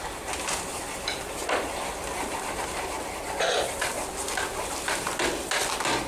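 Scattered light taps and clicks of crayons and crayon boxes on a tabletop as children colour, busier in the second half.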